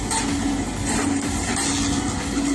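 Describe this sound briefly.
Long-reach tracked excavator's diesel engine running with a steady hum.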